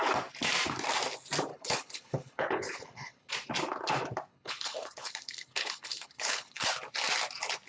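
Hockey card pack wrapper crinkling and tearing as it is pulled open, with cards and packaging handled in between: a string of irregular sharp crackles and clicks.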